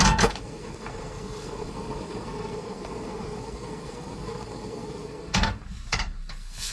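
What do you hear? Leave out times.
Fish frying in hot oil in a nonstick pan on a portable gas stove.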